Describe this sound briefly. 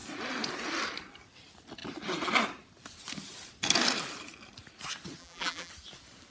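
Toy cars being pushed and handled on a fabric play mat.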